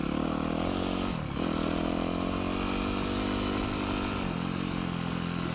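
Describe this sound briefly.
Yamaha YZ250F four-stroke single-cylinder dirt bike engine under way, picked up by a helmet-mounted microphone, its pitch climbing several times as the rider accelerates and shifts. Wind noise on the microphone runs over it.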